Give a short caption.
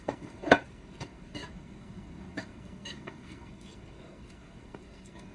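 Spoon and fork clinking and scraping against a ceramic plate during a meal, in scattered sharp clinks.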